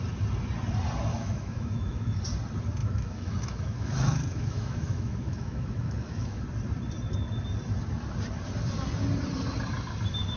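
Steady road noise heard from inside a moving car's cabin: engine and tyres running at a low rumble in traffic, with a brief bump about four seconds in.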